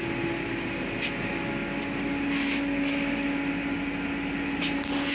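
Steady machine hum with one droning tone that drops slightly in pitch about one and a half seconds in, with a few faint brushing sounds over it.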